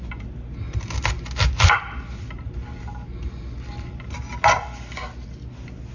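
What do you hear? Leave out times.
Chef's knife cutting a head of cauliflower on a wooden cutting board: a series of sharp knocks as the blade meets the board.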